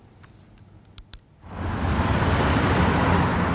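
A quiet stretch with a few faint clicks, then a loud, steady rumbling noise sets in just under one and a half seconds in: outdoor ambient sound from earthquake-rubble footage, machinery or traffic-like.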